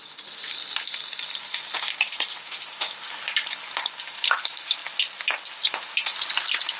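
Coconut-coated shrimp frying in hot coconut oil in a cast-iron skillet: a steady sizzle with frequent sharp crackles and pops.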